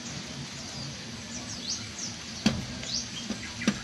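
A rooster's beak striking window glass about three times in the second half, sharp taps as it pecks at its own reflection. Small birds give short high chirps in the background.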